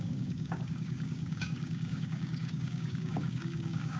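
Flour-coated frogs frying in hot oil in a steel wok: a steady dense crackling sizzle, with a few sharper pops.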